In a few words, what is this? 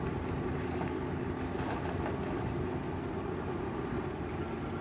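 excavator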